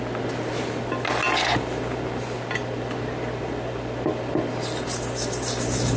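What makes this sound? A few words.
toothbrush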